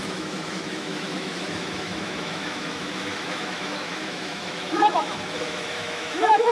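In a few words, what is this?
voice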